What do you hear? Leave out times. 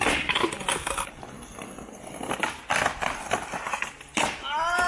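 Skateboard rolling over pavement, with several sharp clacks of the board being popped and landing.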